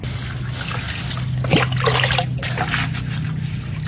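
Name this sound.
water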